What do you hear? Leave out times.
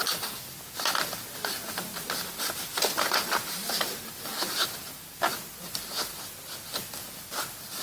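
A sheet of paper being folded and creased by hand into a paper airplane.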